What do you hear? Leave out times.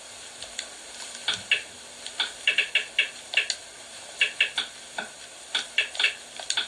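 Light, sharp clicks in quick runs of several at a time, with short gaps between the runs: buttons or keys being pressed while a search is typed in.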